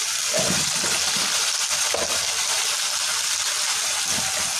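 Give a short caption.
Capsicum and potato pieces sizzling steadily in oil in an aluminium pot while being stirred, with four sharp knocks of the stirring spoon against the pot.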